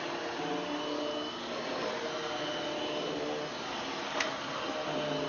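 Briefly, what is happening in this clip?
Hushtone upright vacuum running on its low power setting, vacuuming olefin carpet; its motor hum wavers slightly in pitch as it works. A few sharp knocks sound over it.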